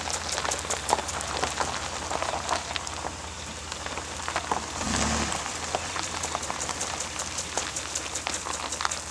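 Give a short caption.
Rotating lawn sprinkler spraying water, the spray pattering down on the grass and on a minivan standing in its path, with rhythmic ticking.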